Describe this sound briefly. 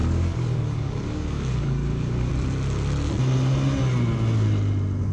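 Motorcycle engine running while riding, heard from the handlebars, with wind rushing over the microphone.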